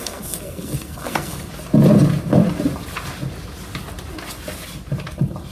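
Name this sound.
thump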